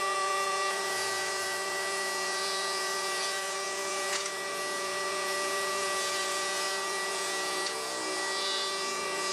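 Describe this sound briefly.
Combination woodworking machine's thickness planer running, its cutterhead steadily shaving a pallet-wood board as it feeds through. It makes a constant whine over a dense cutting hiss.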